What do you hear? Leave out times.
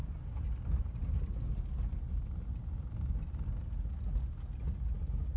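Four-wheel-drive vehicle driving along a rough dirt track, heard from inside the cabin: a steady low rumble with a few knocks from the bumps.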